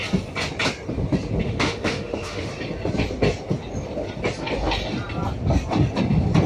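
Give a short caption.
Moving passenger train coach heard from its open door: steady rolling rumble of the wheels with a run of irregular clickety-clack knocks as they pass over rail joints.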